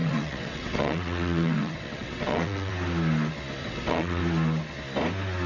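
Zip scooter engine turning over on its electric starter in repeated bursts, roughly every second and a half. Each burst opens with a sharp knock and is followed by a short steady whir.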